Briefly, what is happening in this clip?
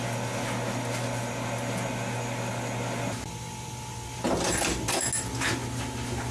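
Steady low hum.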